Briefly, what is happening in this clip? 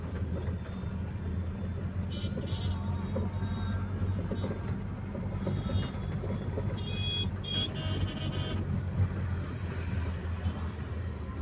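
Steady low rumble of engine and road noise heard from inside a moving car in traffic.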